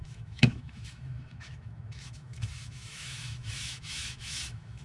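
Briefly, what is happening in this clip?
A glue stick rubbed across paper and sheets of old book paper handled and smoothed down.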